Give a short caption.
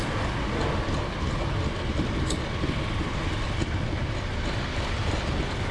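Steady low outdoor rumble with an even hiss above it and a few faint ticks scattered through it.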